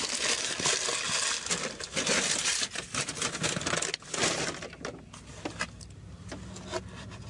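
Paper sandwich wrapper crinkling and rustling as it is pulled away and handled. The crinkling dies down about four and a half seconds in, leaving a low steady hum with a few light paper rustles.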